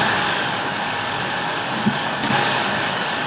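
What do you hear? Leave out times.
Computer mouse clicks, each a quick press-and-release pair.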